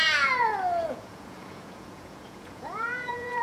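Domestic cat meowing: a long drawn-out meow that falls in pitch and trails off about half a second in, then after a short pause a second meow that rises and falls near the end.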